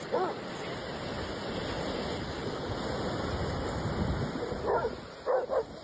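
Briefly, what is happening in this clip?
Dogs barking in play over the steady wash of surf.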